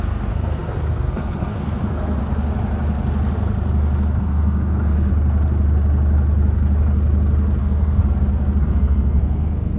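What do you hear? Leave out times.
Mercedes-Benz Actros 2445 tractor unit's six-cylinder diesel engine idling steadily, a deep even hum with no revving.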